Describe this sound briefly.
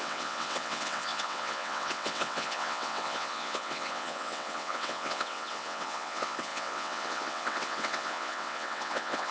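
Miniature railway train running steadily, with the rumble and light clicking of small wheels on the track heard from the riding car.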